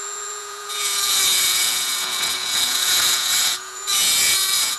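Dremel rotary tool whining at speed, then grinding loudly into the welds of a steel Arrow expansion-chamber exhaust to cut the end cap free. The grinding lets up briefly twice near the end.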